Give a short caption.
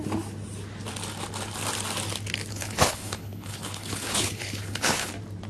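Crinkling and rustling of handled plastic, with a few sharp clicks and knocks, over a steady low hum.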